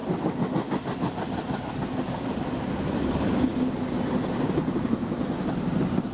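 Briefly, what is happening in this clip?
Empty intermodal spine cars of a Norfolk Southern freight train rolling past on the rails with a steady rumble.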